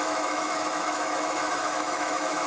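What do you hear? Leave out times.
Milling machine spindle running steadily, a countersink in the drill chuck cutting a chamfer into the mouth of a drilled hole in 4140 steel. An even machine hum with several steady tones.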